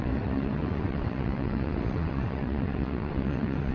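Steady low rumble of city ambience, mostly distant traffic, with a few faint high chirps, the first about half a second in.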